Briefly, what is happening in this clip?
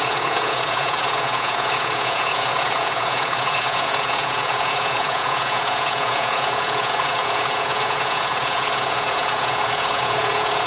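Milling machine running steadily at about 1200 RPM with a fly cutter in the spindle, a steady high whine over the motor and drive noise.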